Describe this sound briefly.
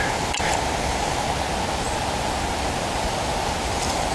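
Dry bracken tinder being handled and pushed into a fire lay by hand.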